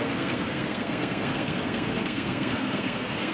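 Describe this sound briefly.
OO gauge model trains rolling along the track, with a steady rattle of small wheels clicking over the rail joints.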